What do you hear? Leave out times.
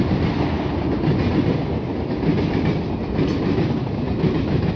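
HO scale model freight train rolling past, its wheels running with a steady rumble and a clickety-clack over the rail joints.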